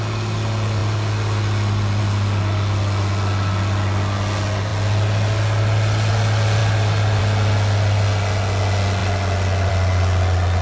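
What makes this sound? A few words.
tractor engine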